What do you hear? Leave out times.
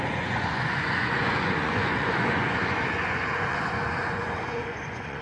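Large jet airliner flying low overhead.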